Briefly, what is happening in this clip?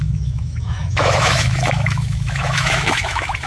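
Water sloshing and splashing in short, irregular bursts over a low steady hum.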